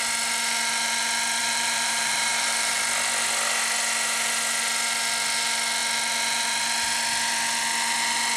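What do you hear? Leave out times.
Kyosho Caliber 30 RC helicopter hovering, its small nitro glow engine and rotors running at a steady high-pitched whine. The pitch swings slightly now and then as it holds the hover.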